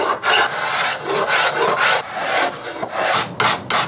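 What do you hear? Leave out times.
Hand scraper scraping old finish off a wooden table rail, raising curls of finish.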